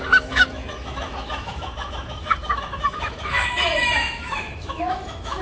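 Bantam rooster (Tân Châu game bantam) clucking: a quick run of short clucks in the first second, a few scattered ones after, and a longer drawn-out call a little past halfway.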